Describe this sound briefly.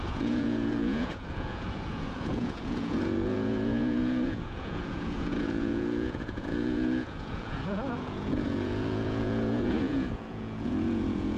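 Two-stroke 300 cc dirt bike engine being ridden hard, revving up and dropping back over and over.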